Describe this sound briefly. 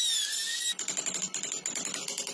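Compact trim router cutting into a wooden carving.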